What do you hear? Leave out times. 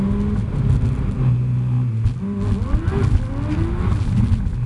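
A moving car's engine and road noise, run fast as a time lapse: a steady engine hum broken by repeated short rising whines as the engine revs up.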